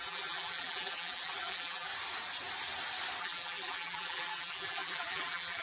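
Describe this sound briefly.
BOPP packing-tape slitting and rewinding machine running steadily, a constant high-pitched hiss and whir as the film is slit and wound onto rolls.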